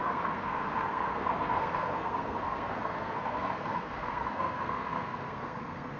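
Berlin S-Bahn class 477 electric train running on the track, a steady rolling noise with a high hum, easing slightly toward the end.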